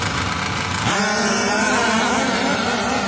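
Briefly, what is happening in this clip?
Small engines of 1/5-scale RC buggies revving up and down as the cars race around the field, with the pitch rising and falling continuously.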